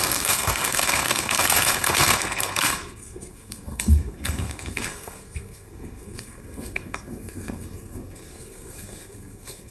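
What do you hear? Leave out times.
Packaging crinkling and rustling as it is handled, with some tearing.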